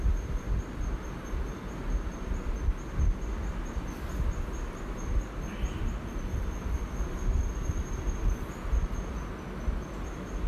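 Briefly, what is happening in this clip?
A steady high-pitched insect trill, like a cricket's, carrying on without a break over a low rumble.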